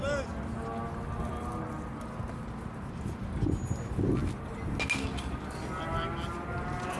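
A pitched baseball striking something hard: one sharp, loud crack about two-thirds of the way in. Faint voices talk in the background.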